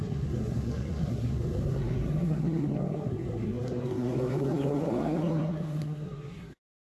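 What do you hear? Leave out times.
Car engines accelerating hard away through the lot.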